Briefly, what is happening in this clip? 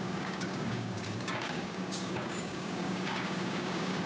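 Diesel engine of a Volvo EC480E HR high-reach demolition excavator running steadily with a constant hum while its demolition grapple crushes and tears the thin steel skin of a toppled silo, giving scattered metallic crunches, creaks and clanks.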